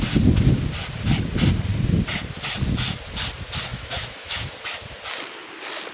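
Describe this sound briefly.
An inflatable sleeping mat being blown up by mouth.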